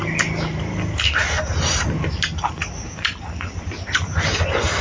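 Close-miked eating sounds: a person chewing and biting a mouthful of rice and curry with a raw green chilli, with many short wet mouth clicks and small crunches over a low hum.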